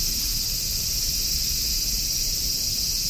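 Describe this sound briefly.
Outdoor ambience.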